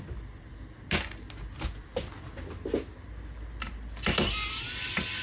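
Aluminium laptop being handled on a table: several separate sharp knocks and taps as the lid is shut and the machine is turned over onto its lid. Over the last second and a half a steady hiss with a faint steady tone comes in.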